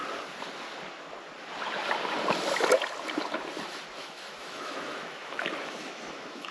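Shallow lake water sloshing and lapping around someone standing in it, swelling for a second or so about one and a half to two and a half seconds in, with a few light clicks.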